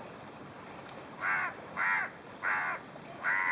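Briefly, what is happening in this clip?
House crow cawing.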